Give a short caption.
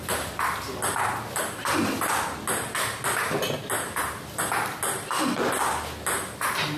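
Celluloid-style table tennis ball clicking off rubber paddles and the table in a rally.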